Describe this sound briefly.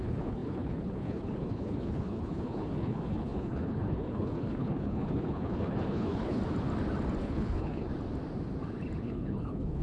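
Surf breaking and washing up over the sand in a steady rush, with wind buffeting the microphone.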